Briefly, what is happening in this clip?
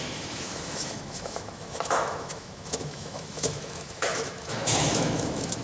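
Three-week-old umbrella cockatoo chicks in a nest box, giving a few short, raspy calls amid scattered clicks, taps and scratching as they shift about in the wood-shaving bedding.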